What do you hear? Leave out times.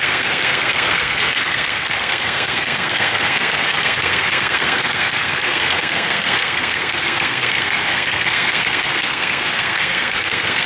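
HO scale model freight cars rolling past on sectional track with plastic roadbed: a steady, high rattling hiss of small wheels on the rails with light clicking.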